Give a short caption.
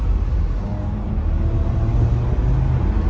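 Street traffic.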